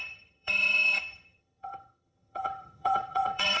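A 2GIG alarm panel's built-in siren sounding its fire alarm in loud, long beeps about half a second each. It stops about a second in, and a few short key tones follow as the disarm code is tapped in on the touch screen.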